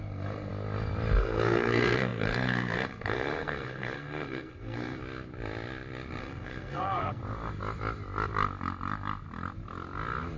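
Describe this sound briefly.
Dirt bike engines running and revving, mixed with people's voices calling out at times.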